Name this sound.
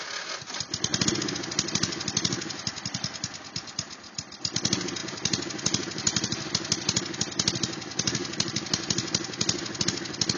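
lawn mower engine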